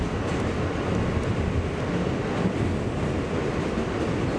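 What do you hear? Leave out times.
New York City subway train running at speed, heard from inside the car: a steady, loud rumble and rush of steel wheels on the rails.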